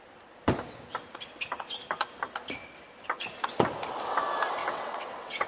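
Table tennis rally: the ball clicking off rackets and the table in quick succession, starting about a second in with a loud serve, one heavy hit near the middle, and a swell of crowd oohing and aahing over the middle of the rally.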